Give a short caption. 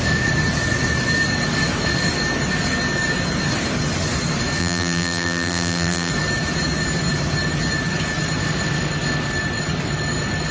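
Farm tractors and corn-silage machinery running steadily.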